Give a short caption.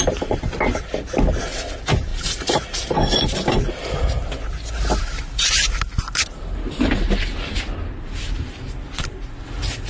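Scattered knocks and clatter of tools being handled.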